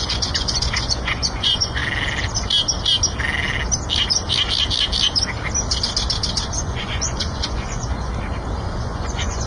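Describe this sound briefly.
Reed warbler singing.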